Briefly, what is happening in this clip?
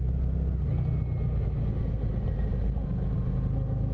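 Motorcycle engine running steadily at low road speed, with the engines of other motorcycles in the column rising and falling in pitch around it.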